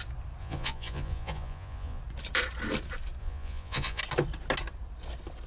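A small kitchen knife cutting broccoli florets on the worktop, with scattered sharp taps and clicks of the blade on the board and a metal bangle clinking against the worktop, thickest in a cluster about four seconds in.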